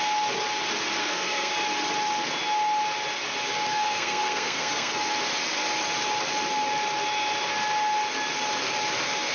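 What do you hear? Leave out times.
Cordless stick vacuum cleaner running on a tiled floor.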